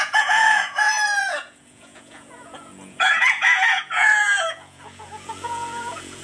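Rooster crowing twice, each crow about a second and a half long, with a fainter call near the end.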